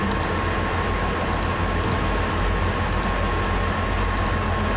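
Clicks of a computer mouse and keyboard, about six short clicks, mostly in close pairs, spread over a few seconds. Under them runs a steady hiss and hum of the recording setup.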